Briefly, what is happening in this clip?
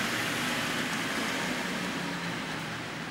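Maybach sedan pulling away and driving off through a concrete parking garage.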